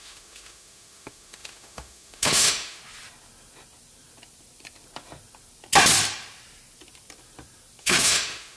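Pneumatic nail gun firing three times, each a sharp shot with a short fading hiss: the first about two and a half seconds in, the second a few seconds later and the third near the end. It is driving nails to fix a plywood French cleat into a mantel box.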